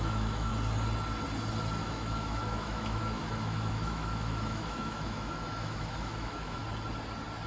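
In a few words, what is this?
diesel train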